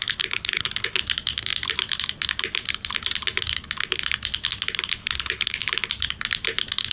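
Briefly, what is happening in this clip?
Fast, continuous typing on the letter keys of a QK75N mechanical keyboard with stock SWK Jieum V2 switches, a carbon fiber plate with plate foam, and GMK keycaps: a clacky keystroke sound.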